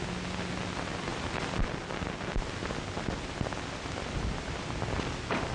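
Steady hiss of an old film soundtrack with a faint low hum, broken by a few sharp clicks, the loudest about two and a half seconds in.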